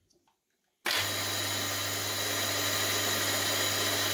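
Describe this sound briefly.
A few faint clicks as a small drill bit is fitted in the chuck.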